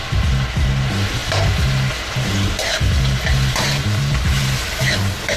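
Shrimp and mushrooms sizzling in butter in a nonstick skillet while being stirred. A steady frying hiss is broken by several sharp clicks from the stirring.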